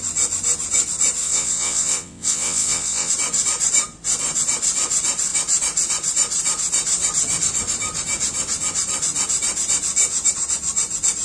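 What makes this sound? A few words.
whetstone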